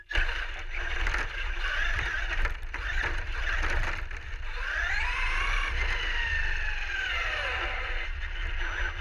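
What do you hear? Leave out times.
Traxxas E-Revo electric RC truck's motor and drivetrain whining, the pitch rising and falling as it speeds up and slows, over rumbling tyre and wind noise.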